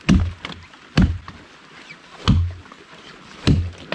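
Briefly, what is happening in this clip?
Wooden limbs being chopped.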